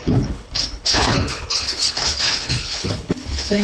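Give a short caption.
Canned goods and packages being set onto pantry shelves: a series of knocks and clinks.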